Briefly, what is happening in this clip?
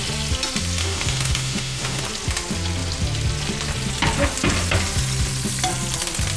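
Butter sizzling and spitting in a frying pan while a tomahawk steak is basted, with a metal spoon clinking and scraping against the pan.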